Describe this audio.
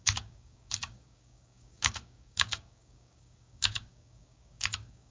Mechanical Keyboard Typing Cherry Blue Switches
This is pressing keys on my HyperX FPS keyboard with cherry blue mechanical switches. Recorded with a lapel microphone and a phone.